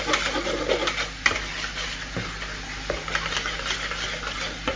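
Wire whisk beating eggs in a plastic bowl: quick, uneven clicking strokes against the bowl with a wet swishing in between.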